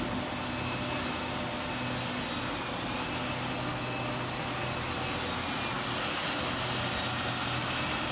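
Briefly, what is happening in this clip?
Liebherr 976 crawler excavator's diesel engine running under working load as it digs and swings, rising and easing with the work.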